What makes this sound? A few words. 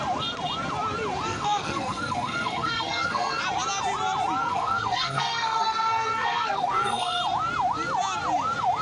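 siren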